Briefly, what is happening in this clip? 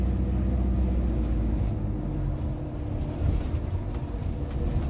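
Cabin sound of an Alexander Dennis Enviro 400ER double-decker bus driving.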